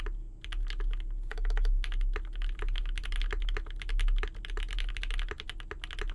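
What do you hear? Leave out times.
Typing on a Mode65 custom mechanical keyboard with lubed Marshmallow switches, a POM plate and GMK keycaps: a dense, continuous run of keystrokes.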